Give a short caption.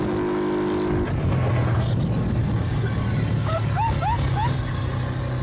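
Small off-road vehicle engine running steadily under way over desert sand.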